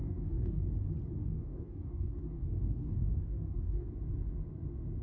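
Low, steady road and engine rumble heard from inside a moving car; it cuts off suddenly near the end.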